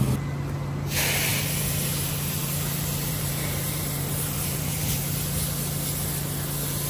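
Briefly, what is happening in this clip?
Pressure washer running: a steady engine drone under the hiss of high-pressure water spraying from the gun into a sewer pipe opening.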